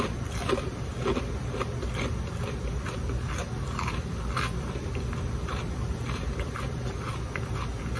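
A person chewing a mouthful of crispy Funyuns onion-flavored rings, with irregular crunches throughout, over a steady low hum.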